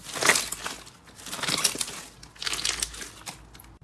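Clear slime full of trapped air bubbles being pressed and squished, giving three crackling bursts about a second apart.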